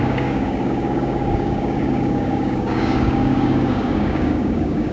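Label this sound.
engine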